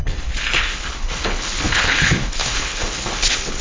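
A sharp, loud thump at the very start, then a bag rustling and small items being handled as a pharmacist packs a purchase at the counter.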